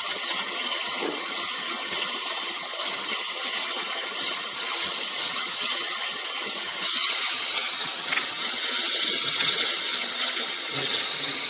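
Gas brazing torch flame hissing steadily while it heats a copper refrigerant-line joint at a refrigerator compressor; the hiss gets brighter and sharper about seven seconds in.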